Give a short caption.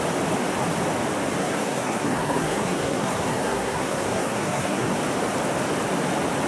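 Fast river water rushing over and around boulders: a steady, even rush that does not change.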